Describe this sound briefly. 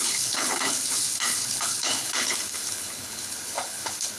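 Chopped onion, green chillies and crushed coriander and cumin sizzling in oil in a metal frying pan, with a steady hiss. A metal ladle scrapes and clinks against the pan at irregular intervals as the mixture is stirred.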